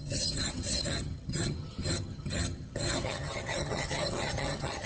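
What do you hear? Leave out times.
A small hand tool rasping rust off a corroded steel knife, in repeated back-and-forth strokes.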